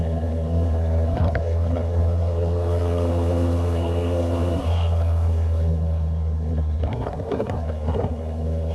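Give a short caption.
Suzuki Hayabusa's inline-four engine running at a steady speed.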